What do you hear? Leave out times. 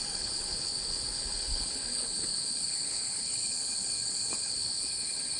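Steady high-pitched chorus of insects, crickets or cicadas, in two shrill bands.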